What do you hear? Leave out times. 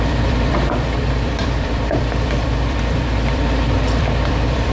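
Pork bone pieces sizzling as they fry in oil in a nonstick pan, with a few sharp clicks as a wooden spoon turns them against the pan. A steady low hum runs underneath.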